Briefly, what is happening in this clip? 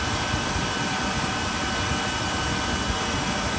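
Electric stand mixer running steadily at high speed, its motor whining with a steady high tone as the whisk beats cream cheese and heavy cream into a thick cream.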